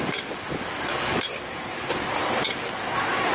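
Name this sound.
wok ladle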